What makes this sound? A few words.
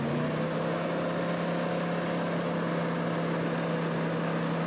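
car engine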